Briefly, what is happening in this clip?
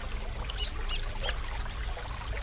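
Steady trickle of running water.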